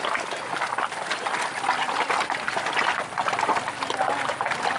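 Hooves of a herd of cattle walking through wet, muddy ground: many irregular, overlapping steps.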